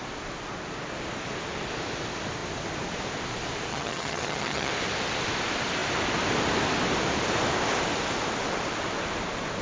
Koto island, Taiwan - sound of the waves
sound of the waves
Zoom H6 + Rode NT4
Lanyu Township, Taitung County, Taiwan, 29 October 2014, 11:55